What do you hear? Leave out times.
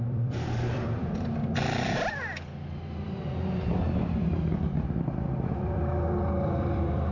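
The Oreca LMP2 car's Gibson V8 idling with a low, steady drone.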